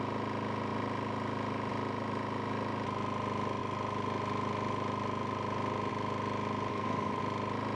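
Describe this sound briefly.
Black Max push mower's single-cylinder engine running steadily, with a constant high tone over the engine note. It is a worn engine with a knock and low compression, running on oil mixed with Dura Lube, and it sounds smoother.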